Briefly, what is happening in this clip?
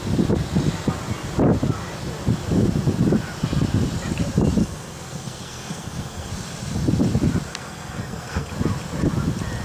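Wind buffeting the microphone.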